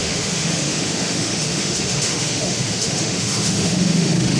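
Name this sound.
traffic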